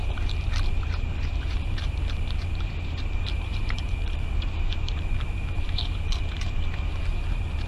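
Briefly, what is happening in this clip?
Raccoon chewing and crunching food close to the microphone: irregular small crunches and clicks.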